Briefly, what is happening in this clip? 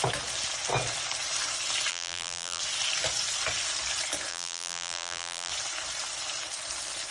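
Sliced onions frying in hot oil in a metal karahi: a steady sizzle, with a metal spoon clinking and scraping against the pan as they are stirred.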